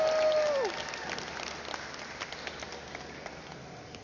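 Audience applauding, with a few long held cheers at different pitches that glide down and stop about a second in. The clapping then thins out and fades.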